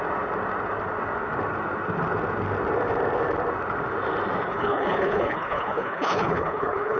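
Steady tyre and engine noise of a car driving on a snow-covered road, as heard from inside the car. About five and a half seconds in there is a brief, loud, sharp burst of noise.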